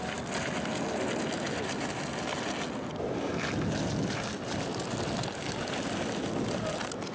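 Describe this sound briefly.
Toy construction trucks' tracks and rubber tyres rolling and scraping over gritty, sand-covered pavement, with a crunching, crackly grind and occasional knocks.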